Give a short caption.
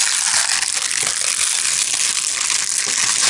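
Kitchen handling noises.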